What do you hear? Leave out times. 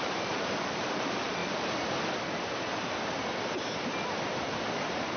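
Whitewater river rapids rushing: a loud, steady noise of churning water.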